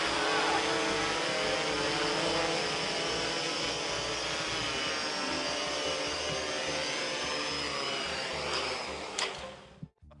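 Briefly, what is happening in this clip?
IdeaFly IFLY-4 quadcopter's four electric motors and propellers spinning up with a rising whine.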